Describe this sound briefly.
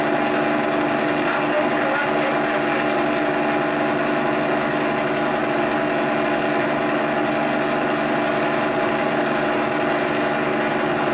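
Helicopter engine and rotor noise heard from inside the cabin.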